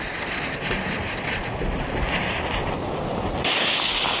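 Low wind noise while a lighter is held to a firework fuse; about three and a half seconds in, the fuse of an ABA Devil Scream fire pot catches and burns with a sudden, loud hiss.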